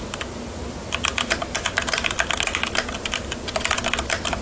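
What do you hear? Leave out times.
Typing on a Royal Kludge RK104 Plus mechanical keyboard fitted with PBT keycaps.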